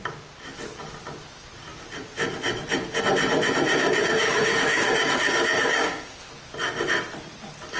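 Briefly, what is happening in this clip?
A file rasping on a wooden air-rifle stock as the stock is filed down to fit. A few light knocks come first.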